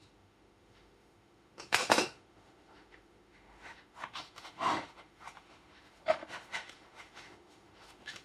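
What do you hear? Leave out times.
Clicks, knocks and rattles of an aluminium-framed plywood travel box being handled and opened: its hinged door of aluminium bars and metal fittings clattering.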